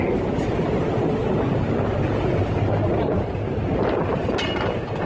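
Crew boat's engine running steadily under wind buffeting the microphone, with a couple of sharp clicks about four seconds in.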